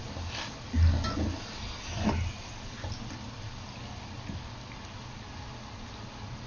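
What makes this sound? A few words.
deep frying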